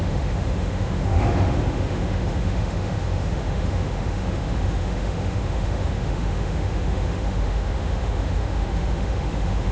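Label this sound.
boat engine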